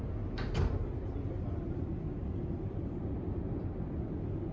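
R188 subway train running on the 7 line, heard from inside the car: a steady rumble of wheels on rail, with two sharp clacks in quick succession under a second in and a steady hum.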